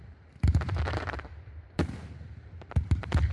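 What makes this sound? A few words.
fireworks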